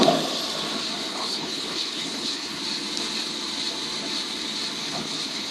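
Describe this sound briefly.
Garbage truck running at the kerb with a steady mechanical drone.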